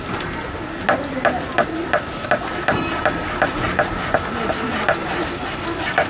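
Kitchen knife chopping buffalo intestine on a wooden cutting board. About ten sharp, even chops come at just under three a second from about half a second in, followed by a few slower chops near the end.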